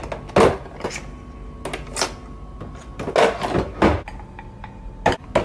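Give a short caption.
Nespresso capsule coffee machine being loaded and started: a run of sharp clicks and knocks as the lever is lifted, a capsule goes in and the lever snaps shut.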